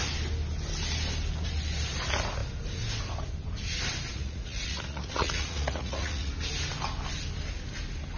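Goat hide being pulled and peeled off the carcass by hand: a short rasping, tearing hiss with each pull, repeating roughly once a second over a steady low rumble.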